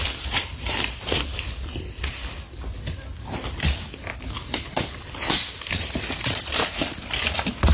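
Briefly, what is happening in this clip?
Irregular crackling and rustling close to the microphone, with a few louder knocks: a freshly cut jungle vine and the camera being handled while water drips from the vine.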